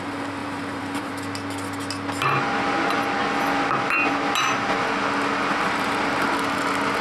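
Ceramic teacups set down on a stone countertop: a few sharp clinks and knocks between about two and a half and four and a half seconds in, over a steady hiss and low hum.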